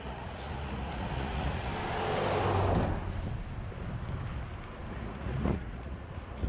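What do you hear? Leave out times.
Wind buffeting the microphone of a bicycle-mounted camera while riding, a steady low rumble. Two louder rushes rise and fall over it.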